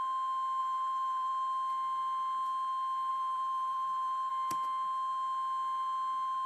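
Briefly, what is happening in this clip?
Emergency Alert System attention tone: a single steady tone of about 1050 Hz.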